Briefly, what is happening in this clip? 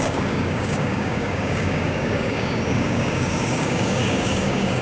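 Steady low background rumble of outdoor ambience.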